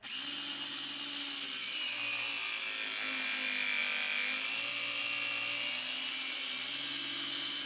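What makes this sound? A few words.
hydraulic punch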